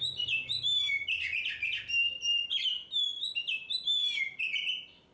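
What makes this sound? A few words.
magpie-robin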